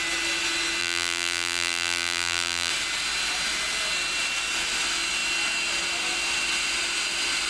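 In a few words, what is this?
vacuum blower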